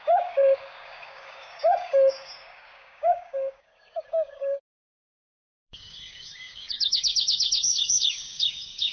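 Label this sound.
songbirds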